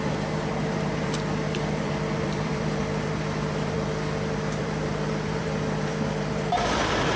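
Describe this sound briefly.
Steady sound of vehicle engines idling, in three stretches split by abrupt cuts.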